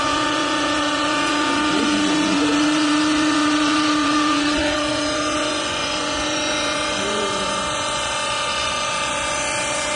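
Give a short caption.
Hydraulic power unit of a vertical clothing baling press running with a steady hum, driving the press platen.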